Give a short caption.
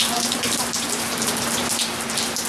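Steady rain falling on a swimming pool's surface and wet patio tiles: a dense, even spatter of drops, over a steady low hum.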